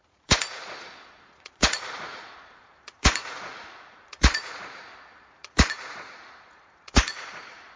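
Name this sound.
rifle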